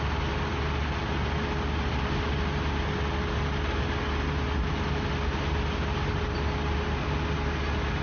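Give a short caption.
Steady low rumble of vehicles, with a faint steady hum over it.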